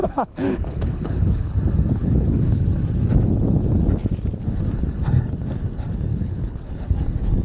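A Graziella city bike descending a dry, rutted dirt trail at speed: a continuous rumble and rattle of tyres and frame over the ground, mixed with wind buffeting the microphone.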